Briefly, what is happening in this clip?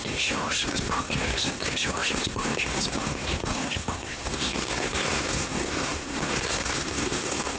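Close-miked ASMR handling of a sponge and water orbs.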